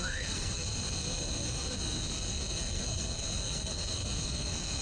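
Steady chorus of crickets or similar insects, a layered high-pitched trill, with a faint rising whistle near the start.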